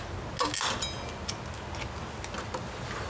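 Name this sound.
knocks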